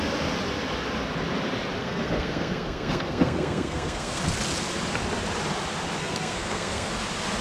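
Ocean surf washing steadily, with wind rumbling on the microphone.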